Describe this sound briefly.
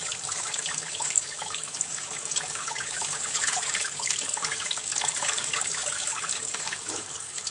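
Kitchen tap running, with water splashing and spattering as leafy greens are rinsed under it by hand in the sink.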